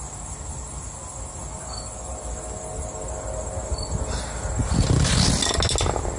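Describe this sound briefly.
A C-clamp being tightened by hand on the flat bar and parking brake cable under a pickup, quiet handling sounds, with crickets chirping steadily behind.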